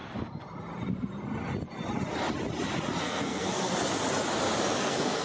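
Jet airliner on final approach to land, its engine noise swelling into a loud rushing roar as it closes in from about one and a half seconds in.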